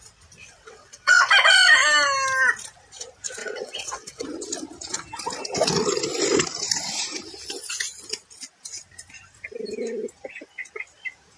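A rooster crowing once, about a second in, followed by quieter scattered clattering and rustling.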